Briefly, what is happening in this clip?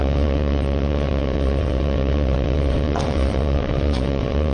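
An engine running steadily, a constant low drone, with a few faint clicks and knocks.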